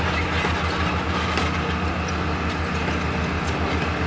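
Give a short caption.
Crawler bulldozer's diesel engine running steadily as the machine works and backs up a sandy riverbank.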